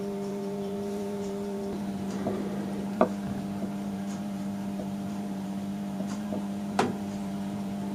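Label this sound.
handling noise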